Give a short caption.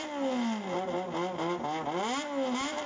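Stationary motorcycle with a straight-pipe exhaust revved in a "call": the rider blips the throttle so the engine note swings up and down in quick rising and falling revs.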